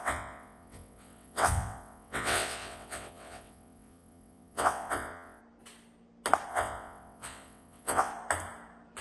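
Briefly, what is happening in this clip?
Table tennis ball clicking off the table and a paddle's rubber in repeated backhand flicks.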